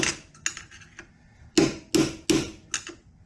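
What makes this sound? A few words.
hammer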